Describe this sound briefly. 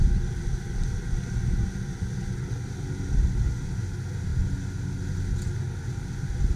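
Allett C34E battery-electric cylinder mower cutting grass: a steady motor and cylinder whirr under an uneven low rumble.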